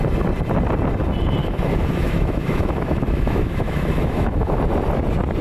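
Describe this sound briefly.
Motorcycle riding steadily at road speed: a loud, even rush of wind on the microphone mixed with the engine and road noise.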